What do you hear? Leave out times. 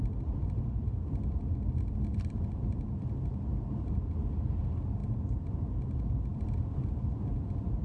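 Steady low rumble of a car's engine and tyres on the road, heard from inside the cabin while driving at a steady pace.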